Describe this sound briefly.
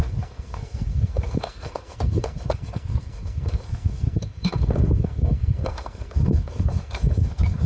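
Dishes being washed by hand in a plastic basin: rubbing and scrubbing with many small clinks and knocks of crockery and cutlery.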